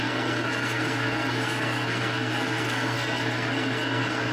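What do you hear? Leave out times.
Steady mechanical hum of a running machine, with a low drone and a faint steady higher tone under it.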